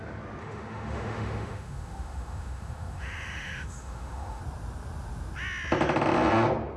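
Two harsh bird calls over a steady outdoor background hiss: a short one about three seconds in, then a longer, louder one lasting about a second.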